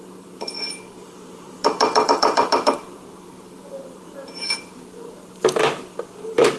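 A slotted spoon tapped rapidly against the rim of a ceramic bowl to shake the egg white off a separated yolk: one run of quick clattering taps about one and a half seconds in, lasting about a second, and two more runs near the end, with a couple of faint ringing clinks between.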